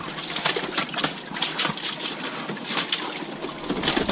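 Irregular wet clicks and splashes of water and slush on the ice of an ice-fishing shelter floor, as they are handled by hand.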